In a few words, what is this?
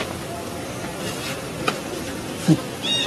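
animal calls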